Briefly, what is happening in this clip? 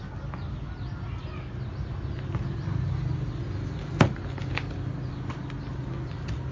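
Outdoor market ambience: a steady low rumble with a light background hiss, broken by a few sharp knocks.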